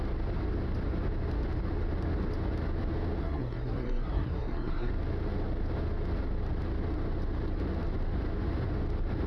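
Steady, loud cabin noise of a car driving at expressway speed: engine and tyre rumble with road noise.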